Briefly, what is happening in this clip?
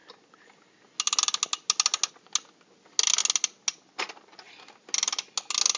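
Rapid mechanical clicking in about five short bursts, each a fast run of ratchet-like clicks, with single clicks between them and quiet gaps.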